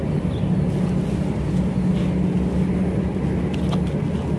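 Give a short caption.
Steady low hum of a running motor, with a few faint short high chirps.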